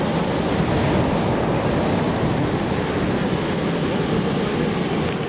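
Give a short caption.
Surf breaking and washing up a sandy beach in a steady wash of noise, with wind rumbling on the microphone.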